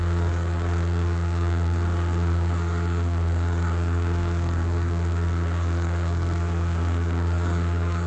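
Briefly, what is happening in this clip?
Boat motor running at a constant speed, heard from on board: a loud, steady, unchanging low drone.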